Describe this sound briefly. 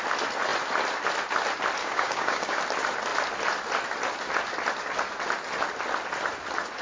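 Audience applauding, many hands clapping together.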